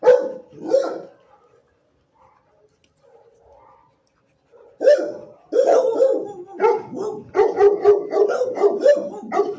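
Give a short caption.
Dogs barking in a shelter kennel block, in quick runs of short, overlapping barks.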